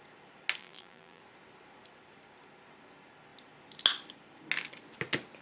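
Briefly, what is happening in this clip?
Wheeled mosaic nippers cutting small glitter tiles: a series of sharp snaps and clicks as the tile breaks into little pieces.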